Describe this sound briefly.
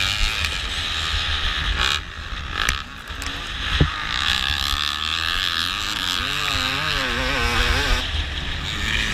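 Dirt bike engine running hard under race throttle, heard from a helmet-mounted camera, with the revs rising and falling through the gears.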